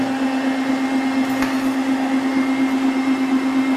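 Electric stand mixer running at a steady speed, a steady motor hum as its whisk beats whole eggs with salt and a little water until foamy.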